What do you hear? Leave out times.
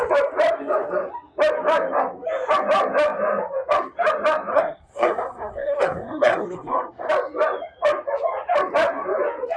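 Several dogs barking and yelping almost without pause, a loud run of overlapping yips, barks and howls.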